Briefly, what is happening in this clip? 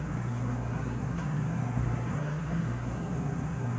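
Steady low machine hum from an SST 2200 vacuum furnace holding its chamber under vacuum with the heater off, the vacuum pump and cooling equipment running without change.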